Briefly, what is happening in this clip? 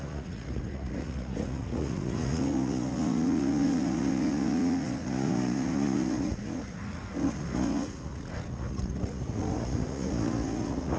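Motocross dirt bike engine, heard from the rider's helmet, revving up and down again and again with the throttle through the track's turns and jumps, over a steady rush of wind on the microphone.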